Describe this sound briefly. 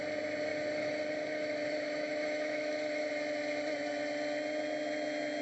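Quadcopter's electric motors and propellers humming steadily in flight: several steady tones with only a slight waver in pitch.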